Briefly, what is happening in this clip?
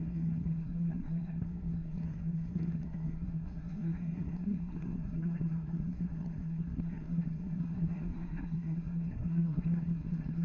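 A 21-foot Chaparral H2O bowrider under way at steady cruising speed: its engine drones evenly with the hiss of the hull moving through the water.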